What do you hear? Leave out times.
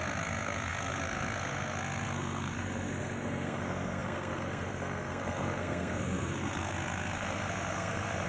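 Fiat 640 tractor's four-cylinder diesel engine running steadily under load as it belt-drives a wheat thresher, the threshing drum and fan whirring together with it in a continuous mechanical din.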